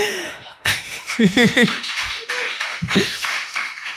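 An audience laughing, with some clapping mixed in, and a man's laugh at the start.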